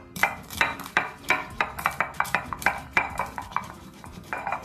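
Stone pestle crushing whole peppercorns in a volcanic-stone mortar (Indonesian cobek and ulekan): a quick run of sharp knocks and grinds, about three a second, thinning out near the end.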